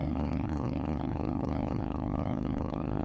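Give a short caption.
Harley-Davidson Forty-Eight's air-cooled V-twin running through a Vance & Hines aftermarket exhaust at a steady engine speed, its pitch holding level throughout with no revving or gear changes.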